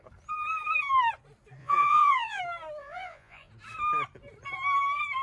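Dog giving high-pitched, drawn-out whining cries of excitement: four of them, the second long and sliding down in pitch, the last held steady. These are greeting cries at the return of its owner.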